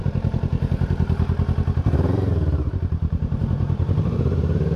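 Motorcycle engine idling with a rapid pulsing beat, revved briefly about two seconds in.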